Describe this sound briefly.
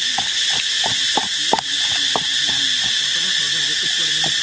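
Wooden pestle pounding chili sauce in a wooden mortar.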